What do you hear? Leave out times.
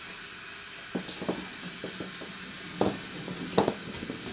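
Washing up at a kitchen sink: a tap runs steadily while dishes and cutlery clink and knock together, several sharp knocks standing out.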